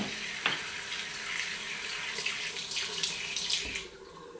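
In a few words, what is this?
sink faucet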